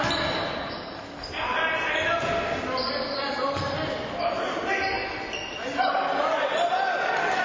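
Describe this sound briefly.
Basketball game sounds in an echoing gym: a ball bouncing on the court amid many overlapping voices of players and spectators.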